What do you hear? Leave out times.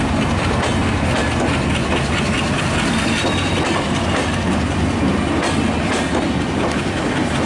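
Intercity passenger train coaches rolling past close by, wheels clicking steadily over the rail joints.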